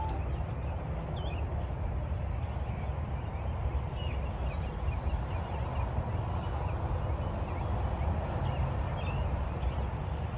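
Steady low outdoor rumble, with faint short bird chirps scattered through it.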